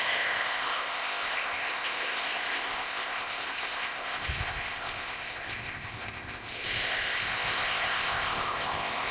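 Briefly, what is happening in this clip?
A few sharp clicks and light clatter of kitchen utensils.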